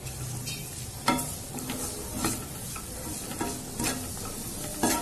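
Wooden spatula stirring chopped vegetables sautéing in oil in a kadhai, with a light sizzle and a few scrapes of the spatula against the pan.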